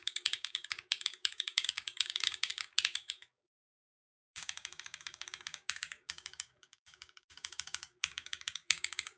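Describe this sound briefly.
Fast typing on a Portal65 mechanical keyboard with an aluminium plate, factory-lubed Black Jacket light-tactile switches, GMK ABS keycaps and no dampening: dense runs of key clacks, broken by a few short pauses.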